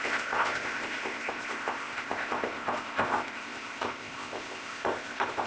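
Onions and ginger-garlic-chilli paste sizzling in hot mustard oil in a kadai, stirred with a wooden spatula that scrapes and knocks against the pan in irregular strokes.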